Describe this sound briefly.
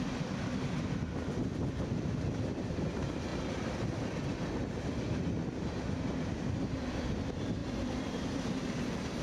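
Freight train passing close by.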